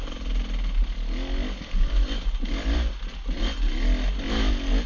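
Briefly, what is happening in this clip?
Dirt bike engine revving up and down as it climbs a rocky trail, with clattering knocks from the bike over rocks and a heavy low rumble on the onboard microphone.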